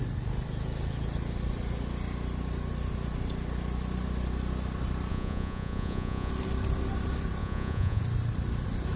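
Motorcycle engine running steadily while riding, a low hum with little change in pitch and a slight swell about eight seconds in.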